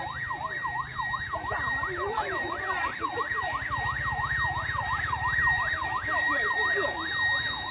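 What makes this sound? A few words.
siren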